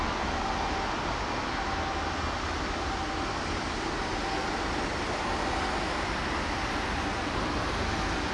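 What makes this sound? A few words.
ambient noise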